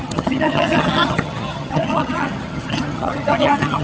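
Players shouting to each other across a football pitch during play, with several sharp knocks of the ball being kicked.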